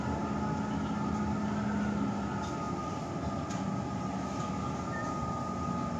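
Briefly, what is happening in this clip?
Kawasaki C151 metro train slowing to a stop at a platform.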